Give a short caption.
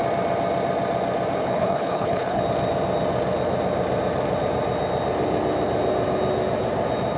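NJ Transit PL42AC diesel-electric locomotive pushing its train away from the platform.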